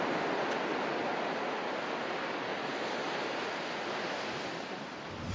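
Ocean surf breaking on a beach: a steady rush of waves that slowly fades. Near the end a low boom and a whoosh cut in, the start of a news station's logo sting.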